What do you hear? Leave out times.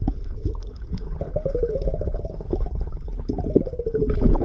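Underwater sound picked up by an action camera in its waterproof housing: a muffled low rumble of moving water, broken by irregular clicks and knocks.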